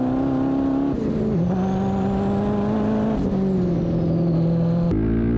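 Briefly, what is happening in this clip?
Honda CRF450R dirt bike's single-cylinder four-stroke engine running under throttle.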